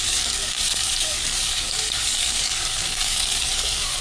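Sliced red onion and chopped garlic sizzling in cooking oil in a nonstick pan, with a few clicks and scrapes from a silicone spatula stirring them in the first second.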